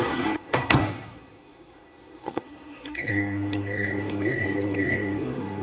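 Microwave oven running with a steady electrical hum, broken by a quiet stretch with a couple of clicks. The hum starts again about three seconds in, with a string of short high beeps about twice a second.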